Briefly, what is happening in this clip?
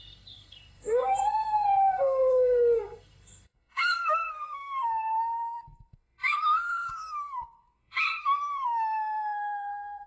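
Dogs howling.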